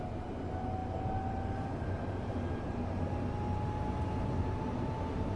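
Tokyo Metro 05 series train running, heard inside the car: a steady wheel-and-rail rumble under a whine from the Toshiba IGBT VVVF inverter-driven traction motors, which slowly rises in pitch as the train gathers speed.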